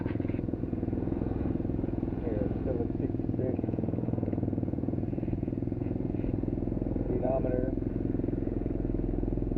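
2017 SSR SR125 pit bike's single-cylinder four-stroke 125cc engine idling steadily while the bike stands still, with a few brief words over it.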